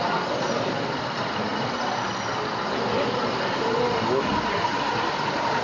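Steady hubbub of a busy hall: many people talking at once, with no voice clear enough to make out.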